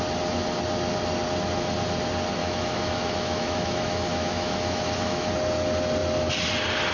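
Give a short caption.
Industrial thermoforming (vacuum forming) machine running with a steady hum and a steady whine.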